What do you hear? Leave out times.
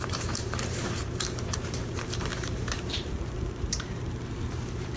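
Clear plastic binder sleeve crinkling and clicking as a photocard is slid into its pocket and the page is pressed flat.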